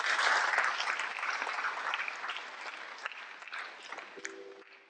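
Audience applauding as the performers bow, loudest at first and then fading away. A short steady tone sounds near the end.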